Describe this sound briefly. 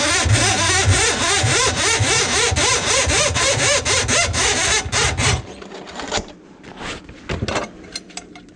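Handheld drum drain auger running.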